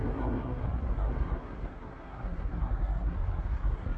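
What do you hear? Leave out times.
Jet airliner's engines heard from a distance during the takeoff roll, a steady low rumble that swells and dips a little.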